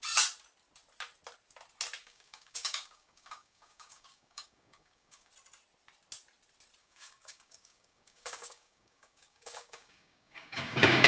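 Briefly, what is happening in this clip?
Cordless drill-driver driving screws into wood in a series of short bursts.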